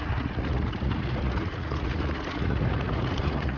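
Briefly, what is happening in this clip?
Mountain bike ridden along a rough dirt trail: wind rushing over the microphone and a steady low rumble, with frequent knocks and rattles.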